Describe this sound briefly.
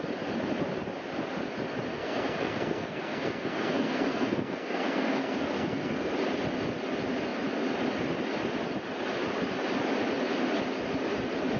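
A train running past close by on the track, with a loud steady noise of wheels on the rails throughout.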